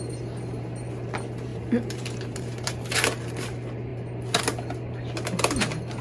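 Paper envelope being torn open by hand: a few short rips and crinkles of paper, heard over a low steady hum.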